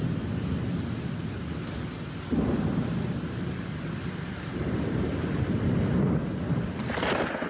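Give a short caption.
Thunderstorm: wind and heavy rain with thunder rumbling.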